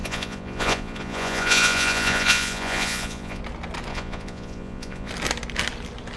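Fritos corn chips poured from their crinkly plastic bag into a ceramic slow-cooker crock. The bag crackles, and a dense rush of chips clatters into the crock about one and a half seconds in, with a few more crackles near the end.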